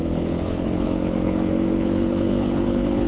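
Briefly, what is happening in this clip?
Yamaha WR450F dirt bike's single-cylinder four-stroke engine being ridden hard, revving up and dropping off again and again through the gears.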